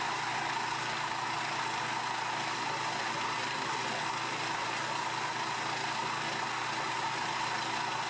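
Countertop food processor motor running loud and steady as it blends a thick fish and red curry paste, then cuts off abruptly at the end.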